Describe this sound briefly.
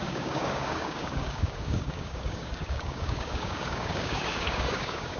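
Sea water sloshing and splashing against a rocky shore, mixed with swimmers' splashing, with wind on the microphone.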